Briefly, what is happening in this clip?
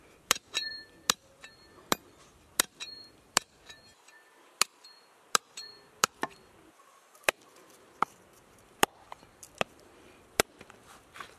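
Hatchet chopping through a lamb rib rack into a wooden chopping stump.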